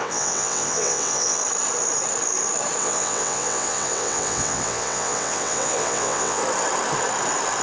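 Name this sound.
zoom motor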